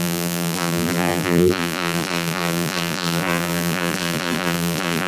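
Chalk tapping against a chalkboard while writing: a series of faint, irregular taps, a few each second.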